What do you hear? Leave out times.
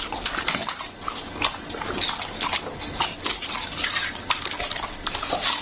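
English bulldog eating a watermelon slice from a hand: a dense, steady run of quick wet chewing and smacking clicks.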